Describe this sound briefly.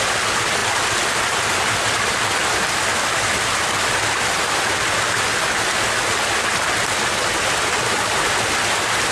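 Small woodland waterfall splashing over rocks into a stream, a steady rush of water.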